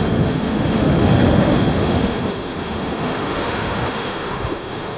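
Waves washing in and out over a shingle beach, a steady rushing noise.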